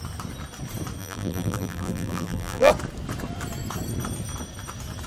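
Hooves of a two-horse cart clip-clopping on a paved street amid steady traffic noise. About three seconds in, a short, loud rising cry cuts through.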